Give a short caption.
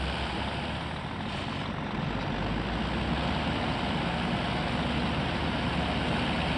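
Heavy diesel engines of a tractor and truck running, working to tow the truck out of snow.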